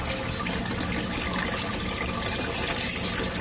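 Water trickling steadily in a turtle tank, with a faint low hum under it.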